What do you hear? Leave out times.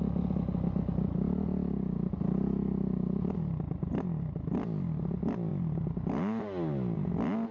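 2007 Kawasaki KX250F's single-cylinder four-stroke engine under way, revving up and dropping back again and again as it is throttled and shifted.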